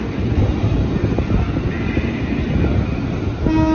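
Ex-JR 205 series commuter electric train running past the platform, its wheels and running gear rumbling on the track. Just under three and a half seconds in, a train horn sounds once on a single steady note for about a second.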